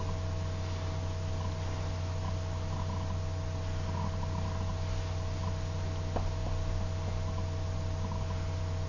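Steady low electrical hum with a faint even hiss: room tone.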